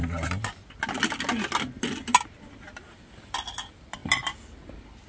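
Small plates clinking against one another and on a metal serving tray as they are set down, a few sharp separate clinks spread over several seconds.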